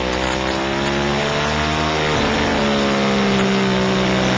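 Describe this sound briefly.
Racing motorcycle engine at race pace, heard from an onboard camera, revving up through the gears and falling away again and again as the bike brakes and accelerates through corners.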